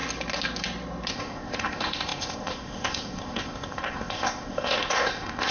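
Bubble wrap bag and plastic packing crinkling and crackling as it is handled and opened by hand. The crackles are irregular and come thicker near the end.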